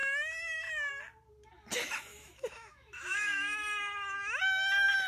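Baby wailing in two long, drawn-out cries, the second one stepping up in pitch partway through.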